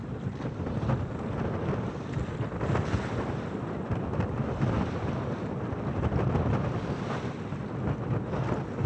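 Strong wind buffeting the microphone, with waves washing against the boat.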